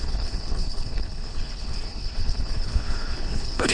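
Wind rumbling on the microphone, with a steady high-pitched insect chorus of crickets behind it.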